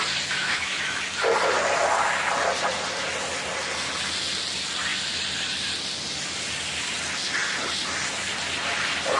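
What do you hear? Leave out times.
Pressure-washer water jet spraying onto a soapy, soaked rug on a concrete floor: a steady hiss of spray with uneven louder splashing as the jet moves across the pile.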